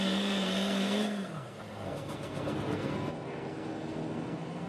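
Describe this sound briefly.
Ford F-250 Super Duty pickup's V8 engine pulling under full load at high, steady revs as it drags a weight-transfer sled.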